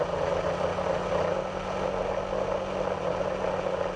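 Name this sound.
drone motor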